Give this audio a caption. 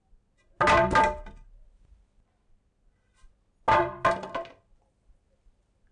Me dropping a wooden batten on my driveway at various heights. I did it around 21:30 so there would be no traffic or bird noises etc. Nice clean sound.
If not, that's fine ๐Ÿ˜Š
The more the merrier. Thanks